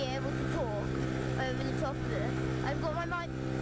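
Yamaha Raptor 700R quad's single-cylinder four-stroke engine running at a steady, unchanging pitch while the quad cruises along a grassy trail, with a voice over it.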